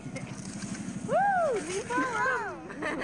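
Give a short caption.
High-pitched voices chattering and calling out in short bursts, with a faint steady low hum underneath.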